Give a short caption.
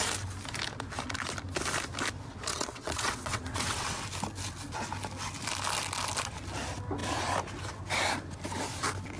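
Hands packing a small cardboard mailer box: crinkling of cellophane-wrapped sticker packs and bubble wrap, and cardboard flaps folding and scraping, with many small taps and clicks throughout.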